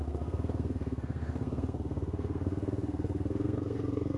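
Yamaha R15 v2's single-cylinder four-stroke engine running steadily at an even speed, with no revving, just after its tune-up and engine check.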